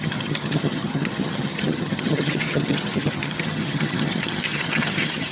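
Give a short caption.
Wind rushing over the microphone while riding along a gravel path, with the crackle of tyres on the surface.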